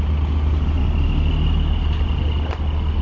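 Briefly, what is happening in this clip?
Diesel coach bus running in low gear as it drives slowly up a ferry's steel loading ramp, a steady low engine rumble throughout, with a few short hisses of air brakes along the way.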